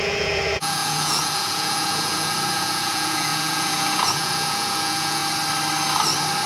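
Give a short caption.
Power drill with a 3/8-inch bit boring into a doorknob's lock cylinder just above the keyway, drilling out the pin tumblers to defeat the lock.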